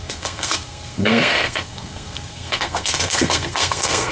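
Strips of Scotch tape being pulled off and applied to a plastic comic book bag: scattered light clicks and crackles of tape and plastic handling, thickening over the last second or so.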